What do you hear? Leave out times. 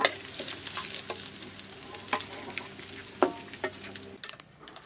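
Hot food sizzling, a dense crackling hiss with a ladle stirring and clinking in a metal pot.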